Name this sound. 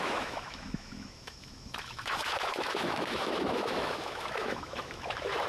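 dog splashing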